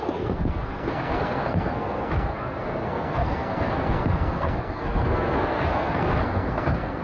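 Whitewater rushing and churning around an open canoe in a rapid, with repeated sharp splashes as the paddle strokes and waves hit the boat, and wind buffeting the microphone.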